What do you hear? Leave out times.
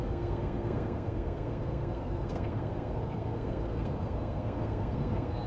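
Steady engine and road noise inside a semi-truck's cab cruising on the highway.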